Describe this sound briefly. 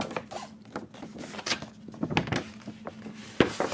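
Paper handling on a wooden tabletop: irregular clicks, taps and rustles as items are moved aside and a large folded paper poster is unfolded.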